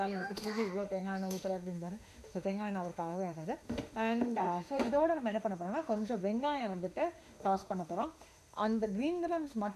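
A woman talking throughout, over a faint sizzle of cumin seeds and garlic frying in oil in a pan.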